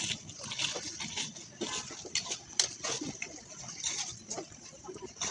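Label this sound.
shovel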